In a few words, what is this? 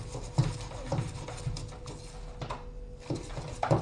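toothbrush scrubbing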